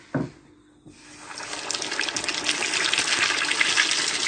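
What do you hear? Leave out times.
Floured pieces of fish deep-frying in a small saucepan of hot oil.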